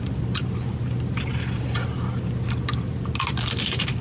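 Close-up eating sounds: a few scattered mouth clicks, then a tortilla chip dipped in queso crunching as it is bitten, a quick run of crisp crackles about three and a half seconds in.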